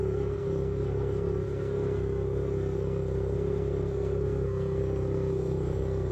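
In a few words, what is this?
ATV engine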